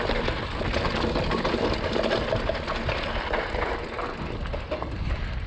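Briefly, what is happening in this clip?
Mountain bike riding down a dirt trail: a steady rush of tyre noise, thick with quick rattles and clicks from the bike.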